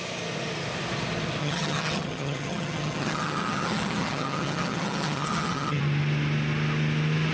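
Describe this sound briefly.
Pulling tractor engines at full throttle hauling a sled.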